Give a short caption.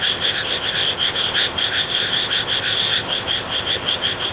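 A dense chorus of many frogs calling from a flooded rice paddy, a continuous mass of fast, pulsed croaks without let-up.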